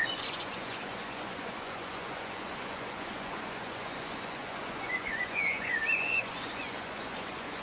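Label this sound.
bird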